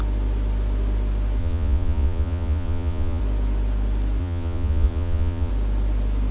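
Two quick computer mouse clicks right at the start, over a steady low electrical hum.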